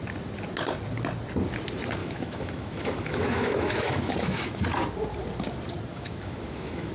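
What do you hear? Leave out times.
Tornjak dog chewing a raw bone, with irregular bouts of crunching and cracking.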